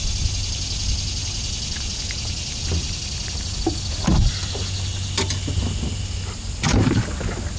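Knocks and thumps against the deck of a small aluminium jon boat as a caught fish is handled. There is a louder thump about four and a half seconds in and the loudest about seven seconds in, with light clicks between, over a steady high hiss.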